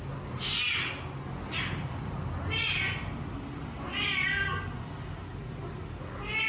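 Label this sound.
cat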